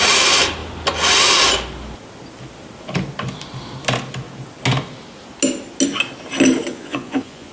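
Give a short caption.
A twist drill spun in a lathe chuck cuts into an aluminium plate in four short pecks over a low motor hum.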